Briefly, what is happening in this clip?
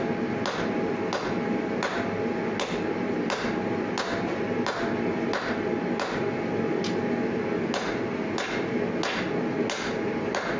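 Hand hammer striking a red-hot steel blade blank on an anvil.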